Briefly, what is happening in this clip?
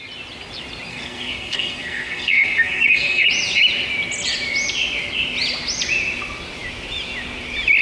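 Birds singing and calling together.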